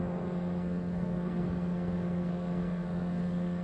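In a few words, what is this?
boat engine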